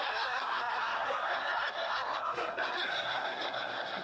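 Laughter from many people at once, a steady wash of chuckling voices right after a punchline.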